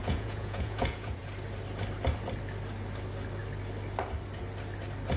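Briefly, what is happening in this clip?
Chef's knife chopping fresh coriander on a plastic cutting board.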